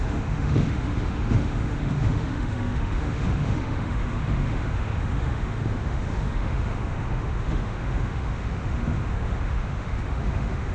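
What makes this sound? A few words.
wind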